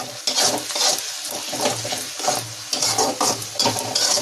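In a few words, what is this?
frying pan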